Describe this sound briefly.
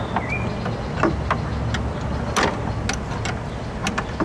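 A 10 mm open-end wrench working a hose clamp's screw, metal clicking and tapping irregularly as the wrench is turned and re-seated to loosen the clamp.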